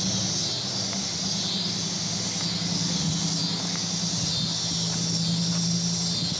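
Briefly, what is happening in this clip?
Outdoor insect chorus, a steady high chirring that pulses evenly.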